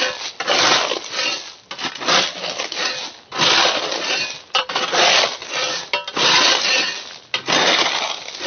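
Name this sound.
shovel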